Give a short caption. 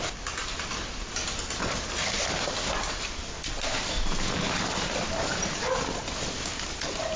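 A backpack's zipper pulled open and the bag's contents rustling as a hand rummages inside.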